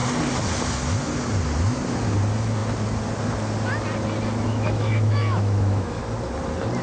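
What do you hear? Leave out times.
Steady engine drone of a motorized water craft, with wind and spray noise.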